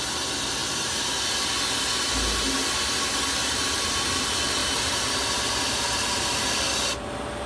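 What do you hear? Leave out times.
2007 Okuma ES-L8 II CNC lathe running, its spindle and drives humming with several steady tones.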